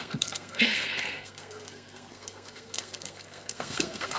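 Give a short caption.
A dog panting.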